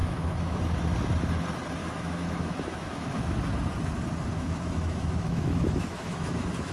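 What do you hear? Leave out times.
Diesel engine and threshing works of a rice combine harvester running steadily at an even pitch as it cuts.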